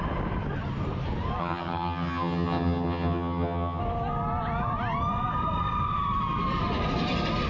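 Big Thunder Mountain Railroad mine-train roller coaster running fast along its track with a steady, loud low rumble. Riders scream and whoop over it, with long held screams from about halfway through.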